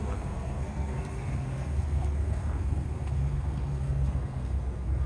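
A steady low rumble of car engines with indistinct crowd voices behind it.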